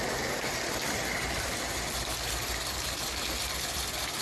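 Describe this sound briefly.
Garden-scale model train, a small locomotive hauling coaches, running along the track.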